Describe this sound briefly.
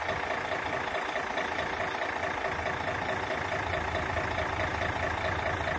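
Mercedes-Benz Actros 4341's V6 diesel engine idling steadily, with an even, rapid pulse.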